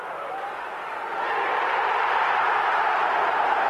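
Football stadium crowd cheering a goal, swelling louder about a second in.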